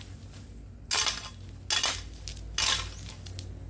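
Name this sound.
garden tool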